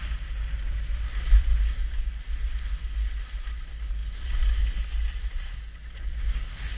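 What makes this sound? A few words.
skis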